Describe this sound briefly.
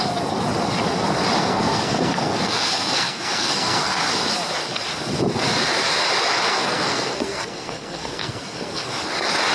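Skis sliding and scraping over groomed snow on a downhill run, with wind buffeting the microphone. The noise rises and falls.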